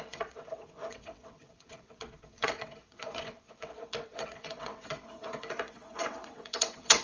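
Plastic Lego Technic parts clicking and rattling as hands work the model's moving parts: an irregular run of light clicks, with a couple of sharper snaps near the end, over a faint steady hum.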